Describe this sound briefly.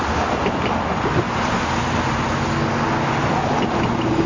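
Car driving along a road: steady tyre and road noise.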